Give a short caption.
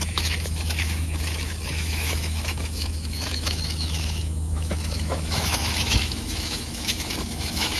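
Outdoor ambience with a steady low hum and intermittent rustling of fig leaves and handling noise as the camera moves through the tree.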